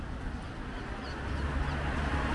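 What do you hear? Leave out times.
A motor vehicle driving past.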